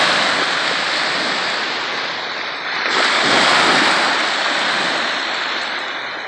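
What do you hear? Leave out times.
Small waves washing onto the beach.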